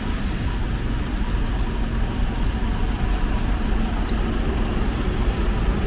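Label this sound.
car horn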